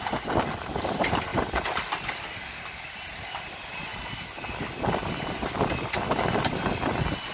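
Sandstorm wind gusting, heard as rumbling wind noise on the phone's microphone; the gusts ease off in the middle and pick up again about four and a half seconds in.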